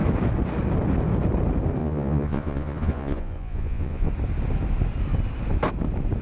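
Wind buffeting the camera microphone during a paraglider flight: a loud, steady rumble of rushing air.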